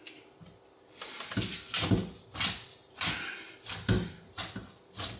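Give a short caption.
Potato masher pressing into thawed chunks of pineapple, mango, papaya and orange in a pot.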